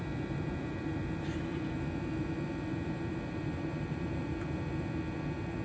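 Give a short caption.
Steady cabin noise of a Boeing 737-800 in flight, heard from a window seat beside the wing: the CFM56-7B turbofan's even drone, with a deep rumble under several steady whining tones.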